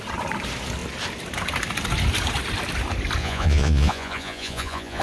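Puppies splashing and paddling in shallow water in a plastic kiddie pool, with light scattered splashes. Wind buffets the microphone, in a loud low gust about three and a half seconds in.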